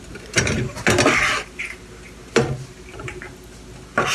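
Kitchen utensils clicking and knocking against a frying pan: a handful of separate sharp knocks, the strongest about a second in and near the end, a couple followed by a short scrape.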